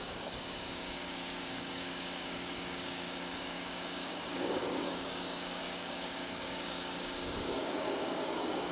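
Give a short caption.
Yard Force compact pressure washer spraying at full pressure on its soaking setting.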